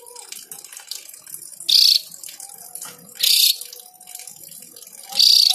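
Caged Javan grey-throated white-eye (Opior Jawa) giving three short, harsh calls, about a second and a half to two seconds apart.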